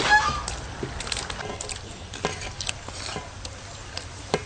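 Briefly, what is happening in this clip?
Cut squid scraped with a wooden spatula from a metal colander into a wok of water, with scattered light taps and knocks.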